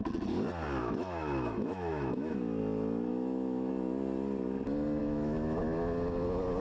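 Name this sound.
dirt bike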